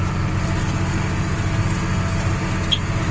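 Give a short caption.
Tractor engine running steadily under load, heard from inside the cab while it pulls a seed drill: a steady low drone.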